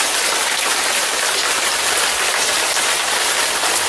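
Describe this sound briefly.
Steady rain, an even hiss with a sharper drop tick here and there.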